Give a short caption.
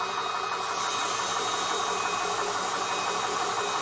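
PortAir PA1500S high-pressure PCP compressor running steadily as it fills a 700cc air bottle toward 300 bar.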